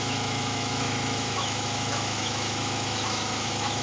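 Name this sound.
chicken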